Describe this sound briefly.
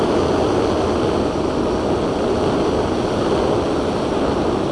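Twin-motor RC plane's motors and propellers running steadily in flight, heard from the onboard camera as a loud, even rush mixed with wind noise.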